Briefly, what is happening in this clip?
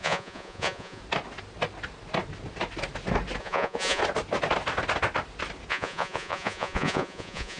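Household handling noises: irregular clicks and knocks of footsteps on a tiled floor and of a refrigerator door and its contents being handled.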